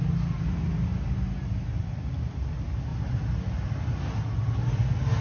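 A steady low rumble of background noise, with a few light clicks near the end.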